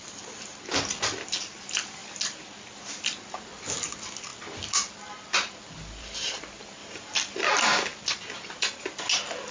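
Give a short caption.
Close-up chewing and mouth smacking of a person eating rice and chicken curry by hand: a long run of short, irregular wet smacks and crunches.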